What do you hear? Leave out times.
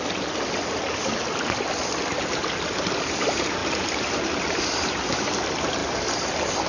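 Creek water rushing steadily over rocks.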